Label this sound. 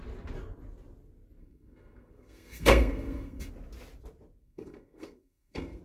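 elevator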